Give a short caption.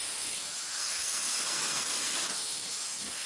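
Brazing torch with its smallest tip burning with a loud, steady hiss as it heats a refrigerator capillary-tube joint for silver brazing.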